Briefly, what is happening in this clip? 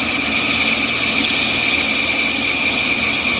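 Bandsaw running steadily with a high whine, its blade cutting through the protruding end of a hickory axe handle and its wooden wedge to trim them flush with the axe head.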